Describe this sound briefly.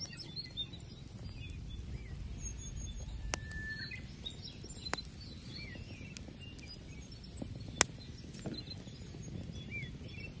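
Small birds chirping and twittering over a low outdoor rumble, with a few sharp clicks scattered through.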